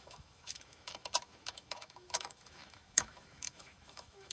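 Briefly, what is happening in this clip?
Irregular light clicks and clinks of small metal parts and hand tools being handled.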